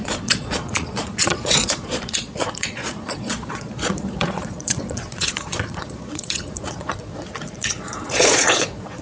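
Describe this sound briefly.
A person eating rice and mutton keema by hand, chewing close to the microphone, with many short mouth clicks and smacks throughout.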